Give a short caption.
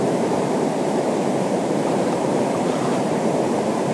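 Fast-flowing river rushing steadily over rapids, a constant even wash of water with no breaks.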